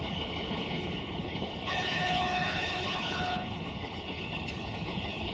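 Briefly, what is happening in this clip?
An Indian Railways train hauled by twin electric locomotives passing close by: the steady rumble and wheel clatter of its coaches on the rails.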